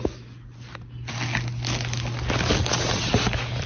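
Handling noise as a phone camera is picked up and repositioned: rustling and crinkling with a few light knocks, quieter in the first second.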